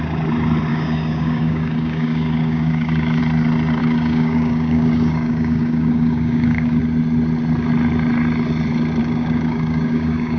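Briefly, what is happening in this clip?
Helicopter flying overhead and circling.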